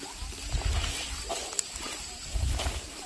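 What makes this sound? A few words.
wind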